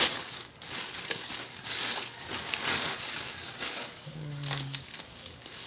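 Plastic packaging, a thin courier mailer bag and bubble wrap, crinkling and crackling as it is handled and pulled open. The rustling is continuous and full of small sharp crackles.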